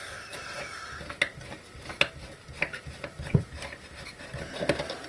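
Light metallic clicks and scraping as a last small screw is worked out and handled inside an aluminium equipment box.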